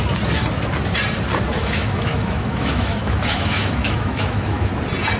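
Busy market ambience: a steady low rumble with scattered clicks and knocks.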